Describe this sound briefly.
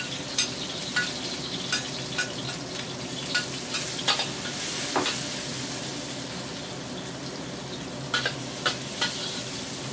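Dried shrimp, garlic and chili sizzling in hot oil in a wok, being fried first to bring out the shrimp's aroma. A spatula scrapes and knocks against the wok over and over as they are stir-fried.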